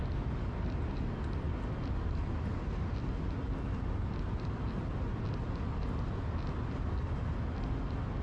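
Steady, low outdoor rumble with no clear single source, with a few faint ticks above it.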